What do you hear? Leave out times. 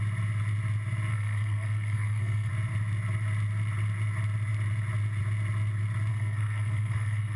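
Combine harvester running steadily through a corn field, a loud constant low drone.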